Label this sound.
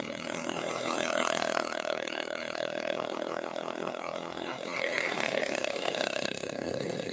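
go-kart engine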